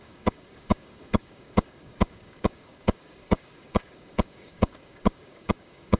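A steady, evenly spaced series of short, sharp ticks, a little more than two per second.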